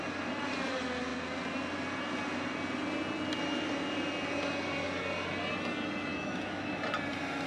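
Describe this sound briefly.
JCB tracked excavator's diesel engine running steadily while it digs and swings, its pitch rising and falling as the engine takes and sheds load, with a few sharp knocks along the way.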